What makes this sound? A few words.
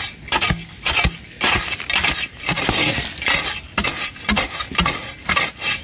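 digging tool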